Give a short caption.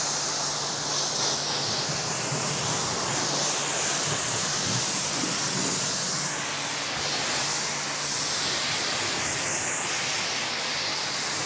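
Pressure washer spraying water over a car's engine bay in a pre-rinse.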